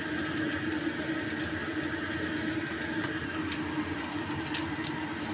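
Stir-frying shredded fish and spices in a frying pan on an induction cooktop, with a wooden spatula stirring and scraping, over a steady low hum. A few light scrapes of the spatula on the pan.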